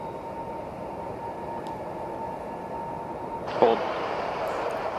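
Steady background hiss with a faint, steady high tone. About three and a half seconds in, a radio channel opens with louder hiss and a voice calls "Hold" over the launch control loop.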